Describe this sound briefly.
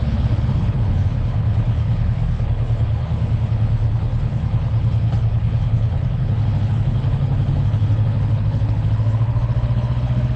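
Honda 400X's parallel-twin engine running under way on the road, a steady low drone whose pitch shifts a few times with the throttle.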